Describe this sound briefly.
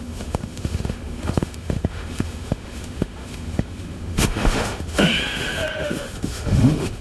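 A vibrating massage device hums steadily and low throughout a chiropractic Y-strap neck-pull adjustment.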